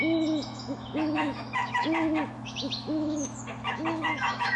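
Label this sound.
owl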